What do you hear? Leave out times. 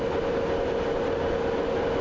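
2TE10U diesel locomotive standing with its engine idling, a loud steady whine with a strong single tone that holds unchanged throughout.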